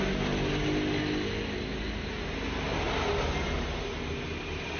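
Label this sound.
vehicle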